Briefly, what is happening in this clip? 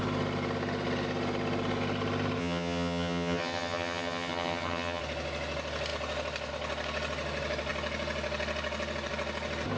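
SAME Laser 110 tractor's air-cooled diesel engine running steadily as the tractor drives, heard partly from inside the cab.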